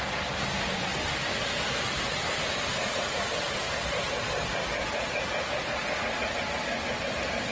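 O gauge model steam locomotive and train running along three-rail track: a steady whirring rumble of the motor and wheels, with a rhythmic beat of about three a second in the middle as the engine comes close.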